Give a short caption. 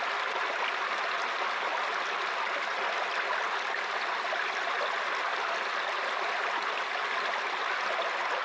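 Running water rushing steadily, as from a waterfall or fast stream, with no change in level.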